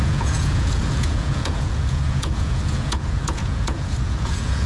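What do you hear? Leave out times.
Meat cleaver chopping roast meat on a chopping block.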